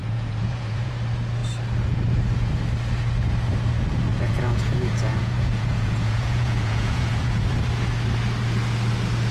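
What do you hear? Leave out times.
Steady low drone of a motor yacht's engine under way.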